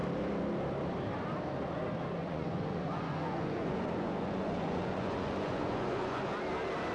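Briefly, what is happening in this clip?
Loud, steady street noise of road traffic mixed with people's voices.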